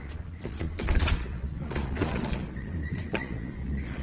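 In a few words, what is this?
taps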